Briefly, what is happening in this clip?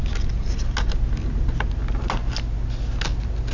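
Scattered small plastic clicks and taps from a screwdriver working a laptop keyboard's ribbon-cable connector and the keyboard being lifted out of the Acer Aspire 4520's case.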